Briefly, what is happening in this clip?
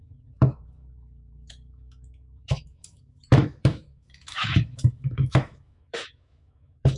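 Clear plastic wrapping being torn and peeled off a small cardboard box by hand: crinkling and rustling with sharp clicks and taps.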